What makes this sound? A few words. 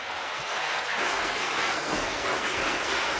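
garden hose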